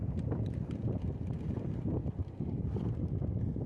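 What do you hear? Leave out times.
Wind buffeting the microphone of a phone mounted on a moving electric bike, a steady, choppy low rumble.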